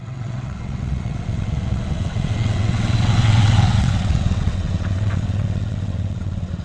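Motorcycle engine running as the bike rides by. The sound rises from a fade-in to its loudest about three and a half seconds in, as the bike passes close, then slowly drops away.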